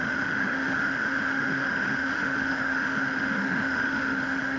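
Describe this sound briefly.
Jet ski engine running at a steady speed: a constant drone with a high whine, both holding one pitch with no revving.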